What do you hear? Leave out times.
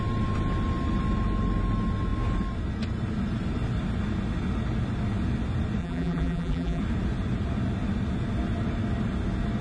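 Ekolot Kr-030 Topaz ultralight's engine and two-blade propeller droning steadily in flight, heard from inside the cockpit along with airflow noise.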